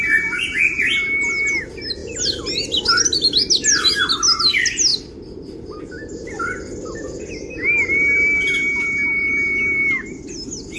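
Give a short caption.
Caged white-eye (pleci) singing in 'kriwik' style.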